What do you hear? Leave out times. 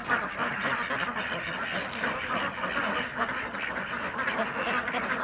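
A large flock of domestic ducks quacking continuously, many calls overlapping into a dense chatter.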